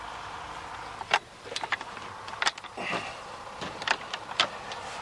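Sharp metal clicks and knocks, about eight spread over a few seconds, as the ultralight trike's metal mast fittings are handled and fitted to the wing, over a steady low hum.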